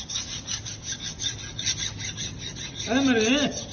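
Hand file rasping against a small workpiece in quick, regular back-and-forth strokes. A short wavering vocal sound from a person cuts in briefly about three seconds in.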